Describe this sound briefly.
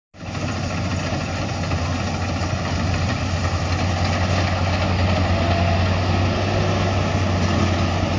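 Maxxi Bimo NDR 102L rice combine harvester running steadily as it harvests, its engine and threshing drive giving a constant low hum.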